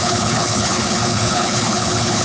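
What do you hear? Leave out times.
Claas combine harvester running steadily while cutting and unloading grain through its auger: a dense, even machine drone with a steady hum.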